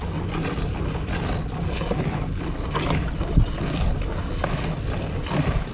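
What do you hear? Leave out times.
Hand milking: repeated squirts of milk from a cow's teats into a steel pail, over a low rumble of wind on the microphone.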